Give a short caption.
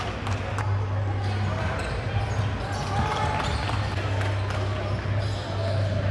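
A basketball bouncing on a hardwood gym floor, in repeated sharp thuds, under echoing voices of players and spectators.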